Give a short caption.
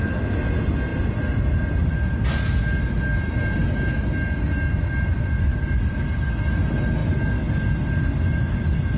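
Double-stack intermodal freight train rolling past a level crossing: a steady low rumble of wheels on rail.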